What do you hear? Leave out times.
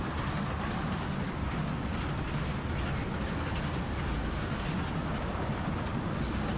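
A train running past on the track: a steady, loud rolling noise of wheels on rails that goes on without a break.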